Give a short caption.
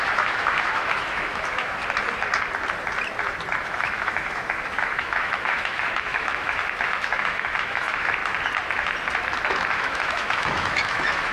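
Arena crowd applauding.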